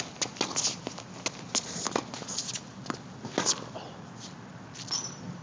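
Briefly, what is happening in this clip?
Tennis rally on a hard court: irregular sharp pops of the ball off racket strings and off the court surface.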